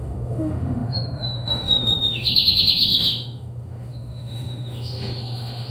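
A songbird singing: a long thin high whistle that falls slightly, running into a loud fast trill about two seconds in, then another high whistle near the end. A steady low hum runs underneath.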